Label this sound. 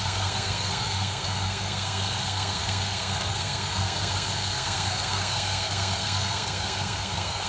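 combine harvester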